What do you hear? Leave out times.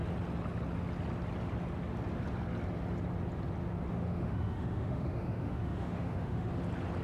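Boat engine humming steadily at a low pitch over the wash of water.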